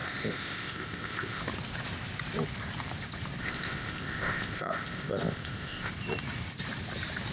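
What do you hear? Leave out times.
Piglets grunting while they forage: short, scattered low grunts.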